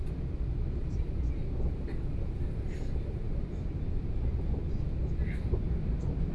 Xinyi District, Taipei - Tze-Chiang Train
Train broadcast messages, from Taipei Station to Songshan Station, Zoom H4n+ Soundman OKM II
Taipei City, Taiwan, 7 November 2013, ~08:00